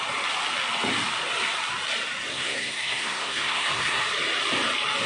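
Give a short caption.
Chopped onions, ginger-garlic paste, green chillies and curry leaves sizzling steadily in hot oil in a pan while being stirred with a wooden spatula.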